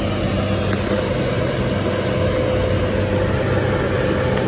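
LNER Class 801 Azuma electric train standing at the platform, its onboard equipment giving a steady low hum with a faint higher-pitched tone over it.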